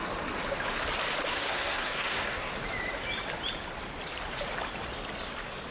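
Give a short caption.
Flowing river water, a steady rush that swells louder a few times, with short high bird chirps and calls scattered over it.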